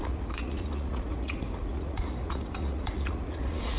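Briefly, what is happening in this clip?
Close-miked chewing and biting of spicy bakso meatballs and tapioca balls, wet mouth sounds with an occasional crunch. Short light clicks of a wooden spoon and fork against the bowl.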